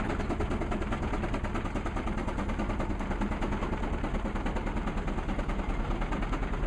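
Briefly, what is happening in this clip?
Steam traction engine working under load as it pulls a plow.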